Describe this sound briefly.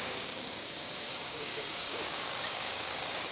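Girls laughing on a swinging Slingshot reverse-bungee capsule.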